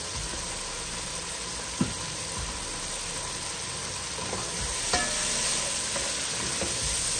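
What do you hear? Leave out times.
Onion, garlic and ground spices frying in oil in a pan with a steady sizzle, stirred with a spoon that gives scattered light taps and scrapes.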